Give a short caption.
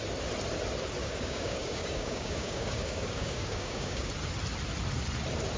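Steady rain.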